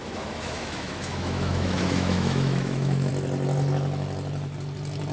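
A motor vehicle driving past on the road: its engine grows louder over the first two seconds, its pitch drops a little about halfway through as it goes by, and it stays loud to the end.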